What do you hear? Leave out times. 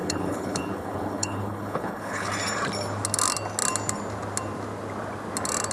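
Scattered light clicks and ticks from a spinning reel and rod as the line is pulled tight against a snag, over a steady low hum.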